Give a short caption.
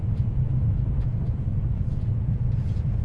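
Train running along the track, heard from inside the passenger car: a steady low rumble from the wheels and rails, with scattered light clicks and rattles.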